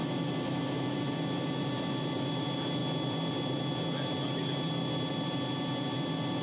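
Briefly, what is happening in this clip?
Robinson R66 helicopter's Rolls-Royce RR300 turboshaft engine running steadily on the ground after start-up, a constant high whine over a low drone.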